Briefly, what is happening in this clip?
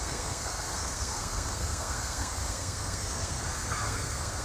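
Steady hissing background noise with a low rumble under it.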